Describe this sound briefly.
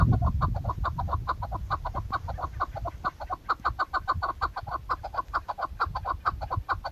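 Chukar partridge calling.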